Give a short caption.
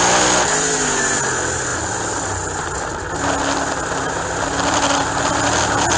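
Dirt-track race car's engine heard from inside the car at racing speed.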